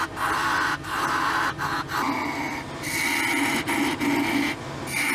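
Wood lathe turning a wooden blank while a hand-held turning tool cuts into it. The cutting comes as a string of short scraping passes with brief breaks between them, louder in the second half.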